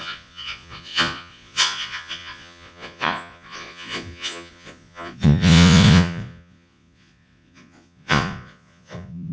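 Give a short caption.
Several short bursts of a cordless power tool driving fasteners, with clicks and knocks of metal battery-cabinet parts being handled in between.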